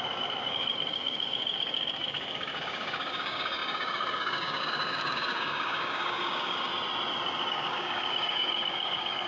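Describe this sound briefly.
OO gauge model train running along the track: a steady high-pitched whine that wavers and glides up and down in pitch, with fainter shifting tones beneath it.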